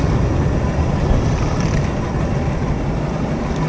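Boat engine running steadily: a low, even rumble under a wash of wind and water noise.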